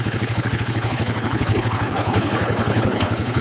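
Royal Enfield Guerrilla 450's single-cylinder engine running at steady low revs, its firing pulses coming in an even beat.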